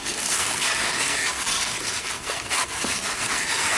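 Paper towel rustling and rubbing as it is pressed into an oily compressor housing to soak up oil, with a few sharp clicks.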